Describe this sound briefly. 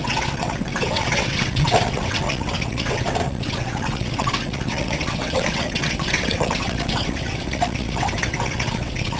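Shower running: water spraying from the shower head and splashing over a person's head and body in a small shower stall. The splashing is steady but shifts unevenly in strength as he moves under the stream.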